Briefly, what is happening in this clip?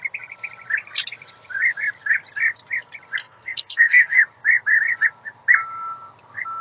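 European bee-eaters calling.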